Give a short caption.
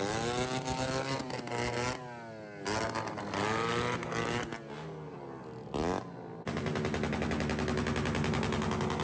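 Motorcycle engine revved hard in repeated short blips, its pitch rising and falling with brief gaps.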